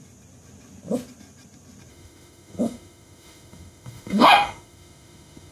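Toy poodle barking three times, about a second and a half apart: two short, soft barks, then a loud one.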